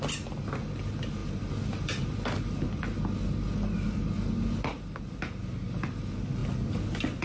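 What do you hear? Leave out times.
Sneaker soles tapping and scuffing on a tile floor in scattered clicks and knocks, over a steady low hum.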